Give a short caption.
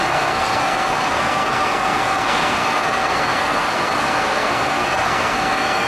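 Omniturn GT-75 CNC turning center running with its control in automatic cycle: a steady whirring hiss with a constant mid-pitched whine.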